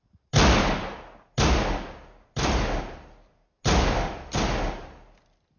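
Five loud gunshots, about a second apart, with a slightly longer gap before the fourth. Each shot has a long echoing tail that fades over about a second.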